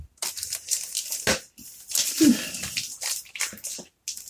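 Comic books in clear plastic bags crinkling and rustling as they are handled and shuffled, with a sharp tap about one and a half seconds in.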